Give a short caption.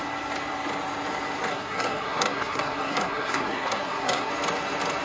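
Barber Colman 6-10 gear hobbing machine running, its hob cutting a brass workpiece: a steady mechanical hum with light, repeated clicking from the gear train.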